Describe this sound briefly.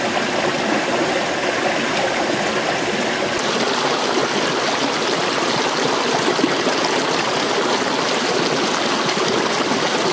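Steady rush of a stream running over rocks.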